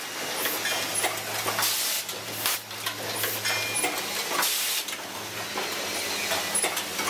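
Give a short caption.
Automatic switch-assembly machine running: pneumatic actuators clack and release air in quick, irregular strokes over a steady hiss.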